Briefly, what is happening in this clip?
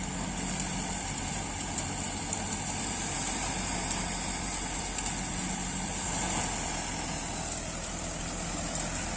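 Mahindra tractor engine running steadily under load, driving a Vardhman seven-fan 'missile' grain thresher, whose drum and fans run with a steady high-pitched hiss while it threshes.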